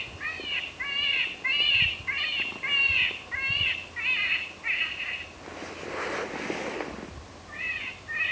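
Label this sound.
animal call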